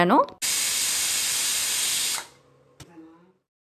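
Premier pressure cooker whistling: steam hisses out under the weight in one steady burst of nearly two seconds, then stops sharply. The whistle is the sign that the cooker is at full pressure, and the cook counts two of them before opening it.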